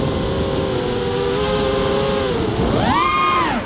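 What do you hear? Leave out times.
Fury FPV racing quadcopter's brushless motors and propellers whining in flight, the pitch surging up and dropping back several times as the throttle is punched and eased.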